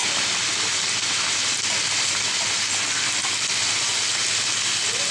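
Kajjikayalu dumplings deep-frying in well-heated oil in a steel kadai, just dropped in: a steady sizzle of bubbling oil, with one sharp click just after the start.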